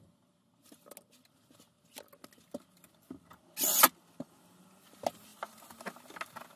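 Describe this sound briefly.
Scattered clinks, knocks and scrapes of hand work on a steel-wire-armoured cable being fixed to a wall with cleats, with metal tools and fixings jangling, several sharper knocks standing out.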